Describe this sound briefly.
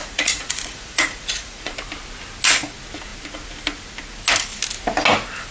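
Flush cutters snipping soldered component leads on a circuit board: a string of sharp, irregularly spaced clicks.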